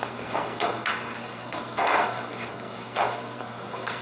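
Aluminum foil pan of dirt being handled and propped up on a clear plastic container. The foil crinkles and the pan knocks against the plastic in a handful of short clatters, the loudest near the end.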